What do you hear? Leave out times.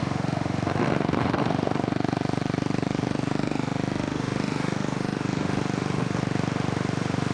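Motorcycle engine running at a steady cruise while riding, with wind rushing over the microphone.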